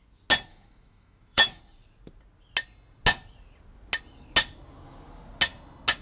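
Hammer striking a steel bar punch to drive a shaft out of a sickle bar mower's bearing housing: about nine sharp, ringing metal-on-metal blows at uneven spacing, one or two a second.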